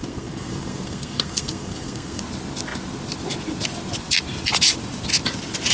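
Scissors snipping crochet yarn: a few sharp clicks about four seconds in and again near the end, over faint handling sounds.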